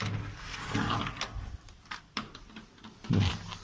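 A few sharp clicks and knocks with low rustling between them, then a man saying "No" near the end.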